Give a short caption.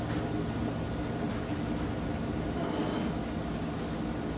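Steady low hum of room tone.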